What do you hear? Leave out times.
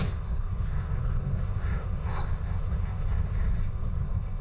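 Loud, steady low rumble on the microphone, with a few short, faint high chirps scattered through it.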